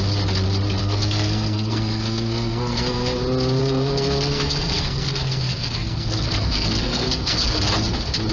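Nissan Micra 1.0-litre rally car's engine heard from inside the cabin, its revs climbing and then dipping a few times as the driver changes gear and lifts. Under it runs a constant crackle of gravel and road noise against the car.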